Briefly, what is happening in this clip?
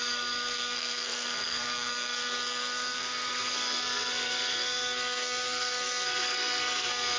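Align T-Rex 600 nitro RC helicopter in forward flight: its OS .55 two-stroke glow engine and spinning rotors give a steady, high-pitched whine.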